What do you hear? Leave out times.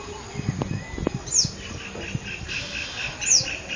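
Birds chirping.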